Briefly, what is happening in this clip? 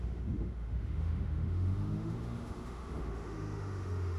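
Tuned BMW M3's twin-turbo straight-six, Stage 2 with downpipes, charge pipes and an aftermarket exhaust, driving past with a low, steady drone whose pitch dips and rises.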